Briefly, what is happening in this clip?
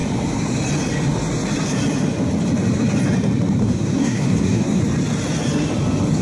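Cars of a long freight train rolling past at close range: the steady, loud noise of steel wheels running on the rails.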